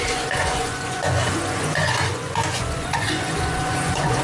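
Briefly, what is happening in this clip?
Onion and tomato sizzling in hot oil in a steel pot, with a metal slotted spoon scraping and clicking against the pan as they are scooped out.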